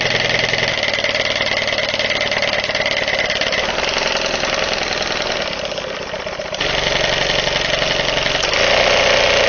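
3D-printed single-cylinder VTEC engine running fast under air pressure, with a quick, even beat. Its sound shifts several times as the exhaust back-pressure valve is tuned, and it jumps louder about eight seconds in, with the VTEC kicking in and switching the valves over.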